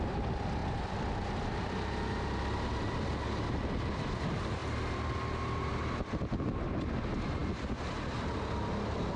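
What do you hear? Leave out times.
Single-cylinder four-stroke Honda GX270 engine of a SODI RT10 rental kart running at racing speed. Its note rises as it accelerates and drops several times as the driver lifts for corners.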